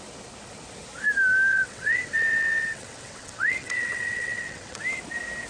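A person whistling about five clear notes in a row, each sliding up into a held pitch, to call the corgi puppies.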